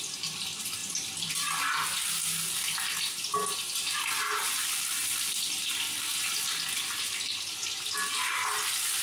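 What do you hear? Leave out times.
Soya chunks deep-frying in hot oil in a wok: a loud, steady sizzle, with a slotted spatula stirring and scraping now and then.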